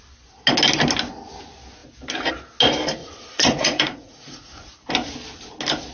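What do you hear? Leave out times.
A crescent wrench turning a threading die holder by hand to cut a thread on an O1 tool-steel rod in a lathe. Irregular metallic clicks and clanks come in clusters as the wrench is worked and repositioned.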